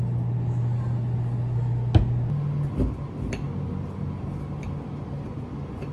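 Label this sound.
appliance hum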